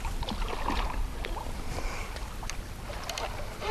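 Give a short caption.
Rod and baitcasting reel being handled while a small flathead catfish is brought in: a few scattered sharp clicks and ticks over a low steady rumble.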